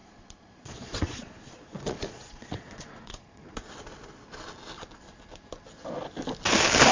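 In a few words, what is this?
packaging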